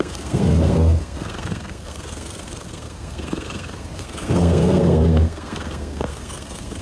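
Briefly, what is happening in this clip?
Grey tabby cat purring while being scratched under the chin.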